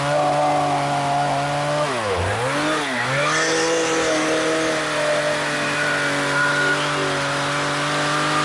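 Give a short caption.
Stihl chainsaw with a carving bar running at high revs while its tip cuts into the wood of a carving.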